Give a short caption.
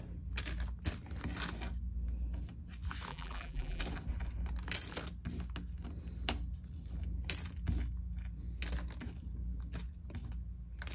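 Loose pieces of costume jewelry clinking and jingling as they are gathered up and dropped into a bag.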